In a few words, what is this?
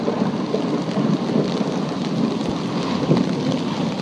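thunderstorm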